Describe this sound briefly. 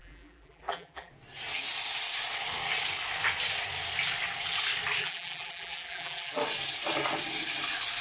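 Water running from a tap into a bathroom washbasin as hands are washed under the stream.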